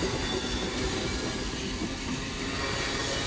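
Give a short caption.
Amtrak Superliner passenger cars rolling past close by, a steady loud rush and rumble of steel wheels on rail as the train gathers speed, with faint high thin squealing from the wheels.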